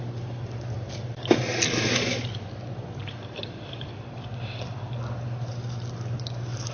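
A person eating a fresh orange: wet squishing and chewing, loudest for about a second, a second in, over a steady low hum.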